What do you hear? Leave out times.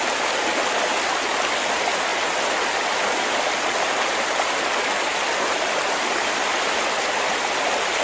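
Steady, even sound of a flowing stream, a relaxation ambience track.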